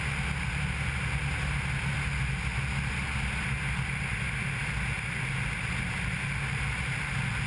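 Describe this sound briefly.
Maule M4 floatplane's engine and propeller running in flight, heard from under the wing tip with a steady rush of wind.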